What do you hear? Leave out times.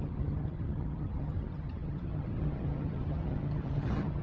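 Boat engine running with a steady low drone.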